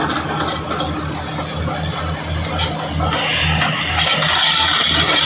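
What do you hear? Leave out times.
Truck-mounted borewell drilling rig at work, its engine running with a steady low pulsing drone while it drills with compressed air.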